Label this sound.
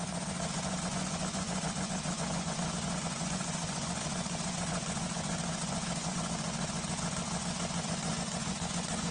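car engine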